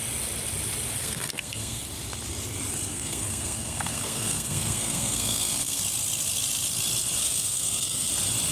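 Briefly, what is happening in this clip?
Electric motor and spinning blade of a homemade K'Nex lawn mower running in grass, a steady high-pitched whine with a low rumble underneath.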